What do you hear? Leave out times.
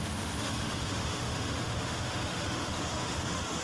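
Heavy diesel engine of a loaded logging truck running steadily at low revs as the truck creeps down a steep dirt slope.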